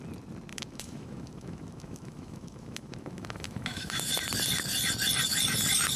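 Campfire crackling with a few sharp pops. From about three and a half seconds in, a louder continuous high scraping as a red plastic edge guard is slid along the steel blade of a knife.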